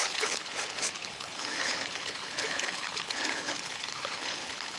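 Light rain falling steadily on grass and soil. A few soft scrapes in the dirt come near the start as a hole is dug by hand, and there is a sharp click near the end.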